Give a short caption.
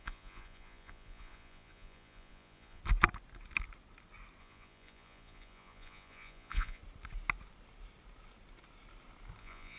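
Snowboard sliding over groomed snow, giving a low hiss broken by sharp knocks.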